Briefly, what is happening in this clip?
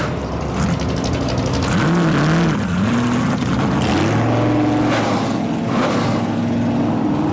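Drag car's engine held at steady high revs through a burnout.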